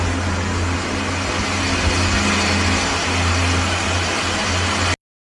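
Steady low rumble with an even hiss over it, like an engine running close by, cutting off suddenly near the end.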